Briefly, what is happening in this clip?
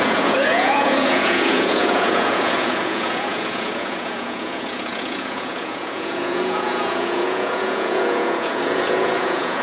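Police motorcycles passing close with their engines running.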